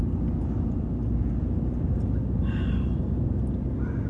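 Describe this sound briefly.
Steady low road and engine rumble inside a moving car's cabin at highway speed.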